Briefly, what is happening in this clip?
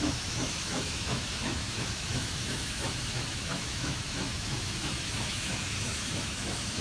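A steam locomotive hissing steadily as its train moves slowly.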